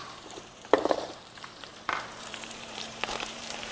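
Diced pepperoni and onion frying in a stainless steel pan: a few knocks of a utensil against the pan, then the sizzle grows louder from about three seconds in as the mixture is stirred with a spatula.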